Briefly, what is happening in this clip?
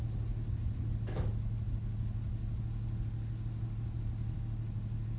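Plymouth Valiant's 225 slant-six engine idling steadily while it warms up after a long lay-up; the owner thinks it probably needs a valve adjustment.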